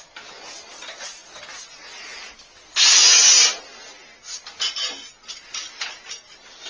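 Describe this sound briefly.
Drum drain-cleaning machine's 8 mm spring cable rattling, scraping and clicking in its wire drum as it is worked into the drain, with scattered knocks.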